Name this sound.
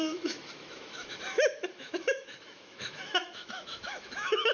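laughter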